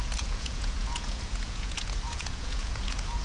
22:09 Berlin, Königsheide, Teich - pond ambience
Deutschland, 17 April 2021